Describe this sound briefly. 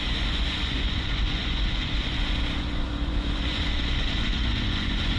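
Suzuki DR650 single-cylinder engine running steadily under way on a gravel road, with wind and tyre noise.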